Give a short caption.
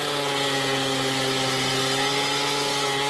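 Hilti DSH 700 two-stroke gas cut-off saw running at high revs as its diamond blade cuts a concrete slab.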